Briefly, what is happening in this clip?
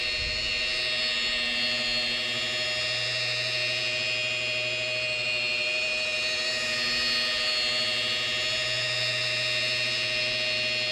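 DeWalt rotary polisher with a wool pad running steadily on wet-sanded paint, a high, even motor whine.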